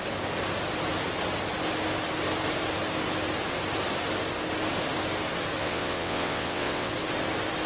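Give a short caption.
Steady rushing water noise from a moving cruise boat's wake and hull, with a faint steady engine hum underneath.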